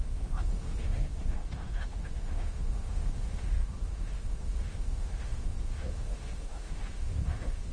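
Wind buffeting the camera microphone in a heavy, fluttering rumble, with faint snatches of people's voices in the background.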